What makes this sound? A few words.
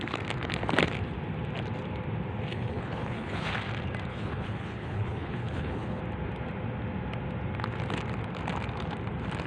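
background noise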